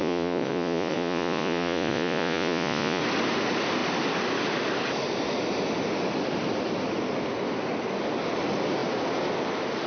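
Ocean surf breaking and washing up the beach in a steady, continuous rush of foaming water.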